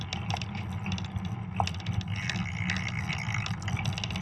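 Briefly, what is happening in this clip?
Fat bike riding over a packed snow trail: a steady low rumble from the tyres and bike.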